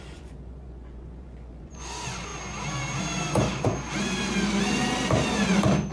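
Cordless drill driving a screw into a wooden foot: the motor starts about one and a half seconds in and runs for about four seconds, its whine wavering in pitch, with a few sharp clicks, then stops near the end.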